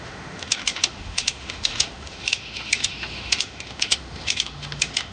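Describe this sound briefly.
Ratchet strap being cranked tight by hand.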